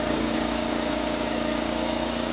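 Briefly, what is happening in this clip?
Portable band sawmill cutting through a log: the saw head's engine runs steadily under load with a constant hiss from the band blade in the wood.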